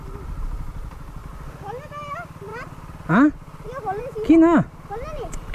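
Motorcycle engine idling with a steady low rumble, while a child's voice speaks a few short, high phrases over it about one and a half to four and a half seconds in.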